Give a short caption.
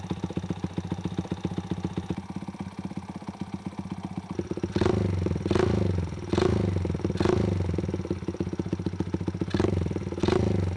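Freshly restored Honda Gorilla's Takegawa 88cc four-stroke single, fed by a Mikuni VM26 carburettor and exhausting through an OVER aftermarket muffler, idling steadily.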